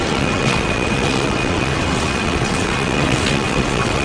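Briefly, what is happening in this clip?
N700A Shinkansen train approaching a station platform at low speed: a steady rumble, with a thin constant high tone running over it.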